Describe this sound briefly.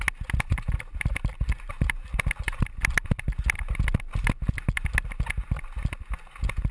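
Downhill mountain bike ridden fast over dirt and rocks, heard from a helmet-mounted camera: a constant rapid clatter and rattle of the bike over the rough trail, over a heavy low rumble.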